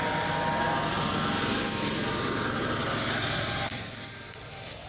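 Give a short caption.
Isobutane-propane gas hissing from a BRS ultralight canister stove's burner that has not yet lit, with a few sharp clicks as a wand lighter is sparked at it.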